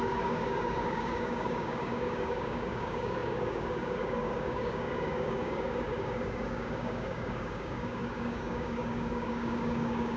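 Singapore Downtown Line metro train running through a tunnel, heard from inside the carriage: a steady rumble of wheels on rail with a continuous electric hum.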